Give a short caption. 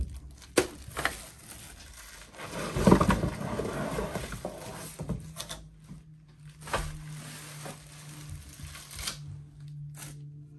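Cardboard box being unpacked by hand: flaps scraping and knocking, and plastic packaging crinkling in irregular bursts.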